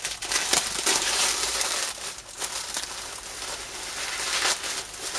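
Bubble wrap and a plastic bag crinkling and rustling in irregular bursts as they are pulled off a wrapped part by hand.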